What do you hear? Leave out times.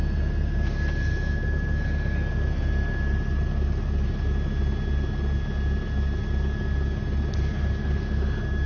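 News helicopter's rotor and turbine engine running in flight, heard through the on-board microphone: a steady, pulsing low rotor throb with a constant high whine over it.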